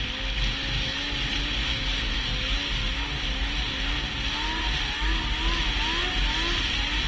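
Yamaha SX Viper 700 snowmobile's two-stroke triple engine running at a steady cruising speed, with the track and wind hissing. About four and a half seconds in, its pitch rises and falls several times in quick succession as the revs bob.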